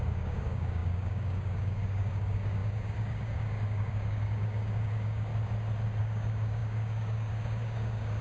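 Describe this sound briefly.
Rice combine harvester and the tractor pulling a bankout wagon running close by: a loud, steady diesel engine drone over a constant mechanical rush.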